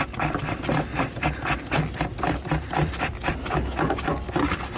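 Irregular light clicks and rubbing, several a second, as a gloved hand unscrews a spin-on oil filter and oil starts dripping out of it onto cardboard.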